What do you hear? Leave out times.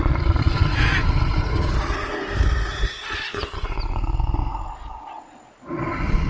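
Deep, rough animal roars in three bouts.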